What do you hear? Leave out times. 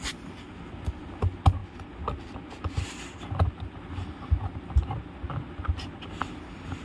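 Screwdriver turning a small terminal screw on a relay base: irregular small clicks and scraping ticks of metal on metal.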